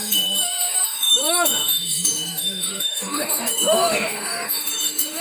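Small brass bells on a kavadi jingling continuously as it is carried, with repeated voice-like calls that rise and fall in pitch over them.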